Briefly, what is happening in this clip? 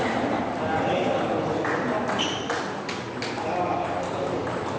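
Table tennis rallies: the ball clicking sharply off the bats and bouncing on the table, many times, with people talking in the background.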